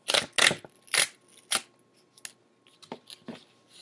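The sealed packaging of an autograph photo box being torn open by hand: several sharp rips and crinkles in the first two seconds, then fainter rustling and crackling.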